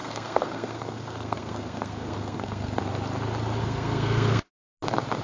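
Steady rain falling, with many small ticks of drops landing close by. A low hum rises in level through the middle, and the sound cuts out briefly near the end.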